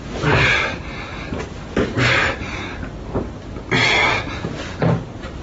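A man breathing hard from exertion mid-set of push-up groiners, with three heavy exhales about two seconds apart and a couple of short, soft knocks in between.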